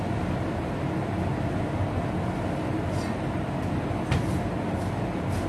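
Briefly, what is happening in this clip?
A chef's knife slicing raw chicken breast on a plastic cutting board, with irregular light taps of the blade against the board, over a steady machine hum throughout.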